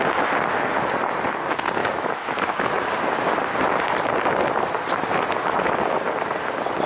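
Wind noise on the microphone mixed with tyre and road noise from a recumbent trike riding along a street: a rushing, crackling noise that swells and fades.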